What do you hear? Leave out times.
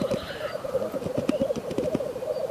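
Displaying male black grouse rookooing: a continuous bubbling coo, with a few short hissing calls and scattered sharp clicks over it.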